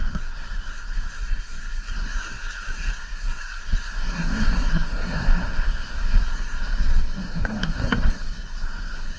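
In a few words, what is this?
wind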